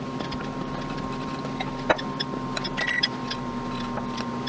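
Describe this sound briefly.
Wire whisk stirring flour into thick chocolate batter in a glass bowl.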